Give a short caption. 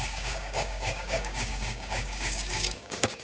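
Hands squeezing wet grated ash gourd to press out its juice, giving a repeated wet rubbing, squelching sound stroke after stroke.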